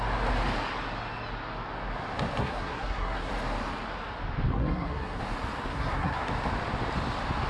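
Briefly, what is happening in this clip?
A police motorcycle and a string of team support cars carrying bikes on roof racks passing close by one after another, engine and tyre noise swelling and fading with each pass.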